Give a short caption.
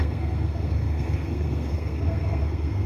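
Water poured from a steel bowl into a kadhai of fish curry, over a steady low rumble.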